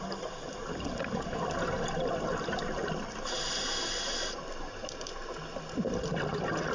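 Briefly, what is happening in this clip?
Scuba diver breathing through a regulator underwater.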